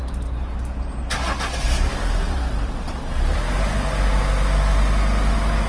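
Car engine starting up about a second in, then running steadily as the car rolls forward out of the wash bay.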